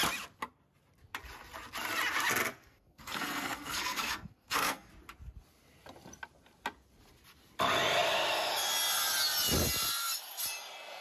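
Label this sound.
cordless drill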